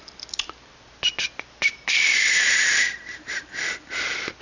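A few soft computer-mouse clicks, then a long breathy exhale with a faint whistle in it, starting about two seconds in and loudest for about a second before trailing off.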